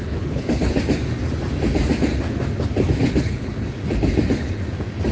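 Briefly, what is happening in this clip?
Freight train cars rolling past close by.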